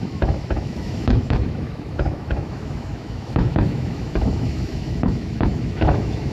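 Aerial firework shells bursting, about a dozen sharp bangs at irregular intervals, the loudest in pairs about a second in and again about three and a half seconds in, over a steady low rumble.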